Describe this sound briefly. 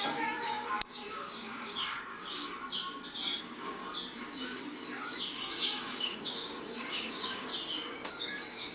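Many saffron finches (canário-da-terra) chirping at once: a dense, unbroken chatter of short, high calls overlapping one another.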